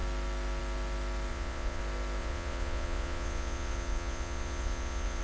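Steady electrical mains hum with a faint hiss, and a faint high whine joining about halfway through.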